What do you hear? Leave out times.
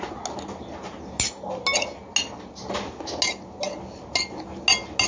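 Metal spoon and fork clinking and scraping against a dish while eating: a dozen or more short, irregular clinks.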